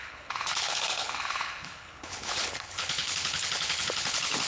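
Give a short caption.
AK-style airsoft rifle firing on full auto.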